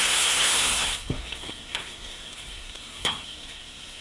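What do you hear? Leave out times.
Egg noodles and mushrooms sizzling in a hot cast-iron skillet as they are stirred with a wooden spoon.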